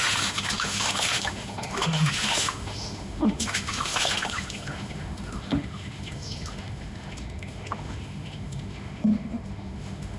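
Water splashing and sloshing in a plastic tub around a wet Siberian husky's legs, in two spells in the first half, then quieter with drips. A single sharp knock near the end.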